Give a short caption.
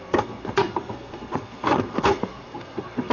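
Laser-cut metal plates and washers clicking and clinking against each other and the bolts as a plate is slid down onto the stack; irregular sharp taps.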